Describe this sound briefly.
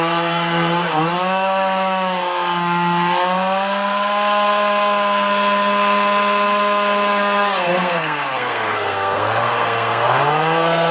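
Stihl MS 170 chainsaw's small two-stroke engine running under throttle while carving into a wooden post.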